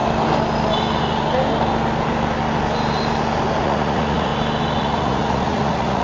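A motor vehicle engine idling: a steady, even drone with a constant low hum. Faint voices sound underneath.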